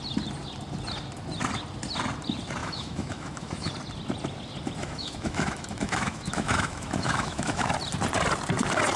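Horse cantering on sand arena footing, a steady rhythm of hoofbeats that grow louder over the last couple of seconds as the horse comes closer.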